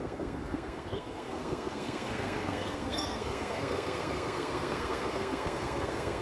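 Steady engine and road noise of riding along a street among motor scooters, a continuous low rumble with no single event standing out.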